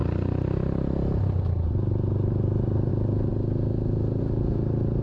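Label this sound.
motorcycle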